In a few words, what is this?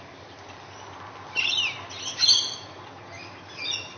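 bird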